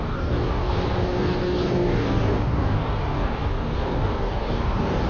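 Steady low rumble of a vehicle on the move: engine and road noise, with wind on the microphone.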